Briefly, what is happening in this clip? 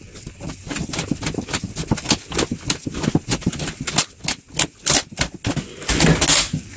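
Steel can of a used Mobil 1 M1-102A oil filter being turned by hand in a roller-type oil filter cutter as the cutting wheel cuts through the shell, making a rapid, irregular run of small metal clicks and scrapes.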